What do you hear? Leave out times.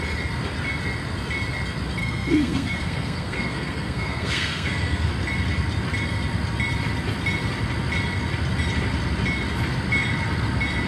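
Canadian National diesel freight locomotives approaching, their low engine rumble growing steadily louder.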